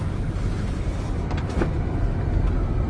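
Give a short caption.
Car engine running with tyre and road noise, heard from inside the cabin as the car drives slowly on a snow-covered road.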